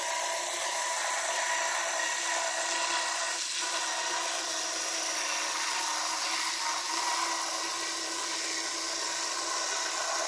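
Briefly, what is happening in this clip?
Small electric motor of an H0f narrow-gauge model diesel locomotive running with a steady whir, its wheels and those of the loaded log wagons rolling and rubbing along the track.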